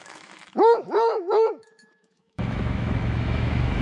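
A dog gives three quick yelping barks, each rising and falling in pitch, about a second in. Then a steady rumbling noise cuts in abruptly.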